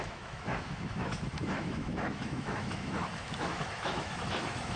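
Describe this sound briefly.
Two-cylinder LMS Stanier 8F 2-8-0 steam locomotive working a train.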